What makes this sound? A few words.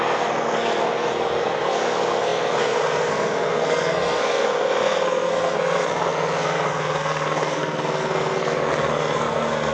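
floatplane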